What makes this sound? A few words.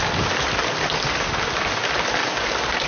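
hiss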